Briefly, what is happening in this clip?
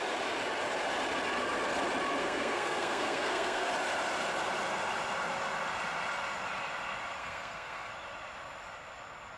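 ED72 and EN71 electric multiple units, coupled, passing at speed: a steady rush of wheels on rail and car running noise.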